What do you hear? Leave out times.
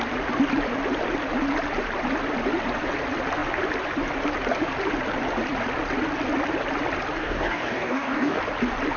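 Shallow, rocky stream flowing steadily over stones and gravel riffles.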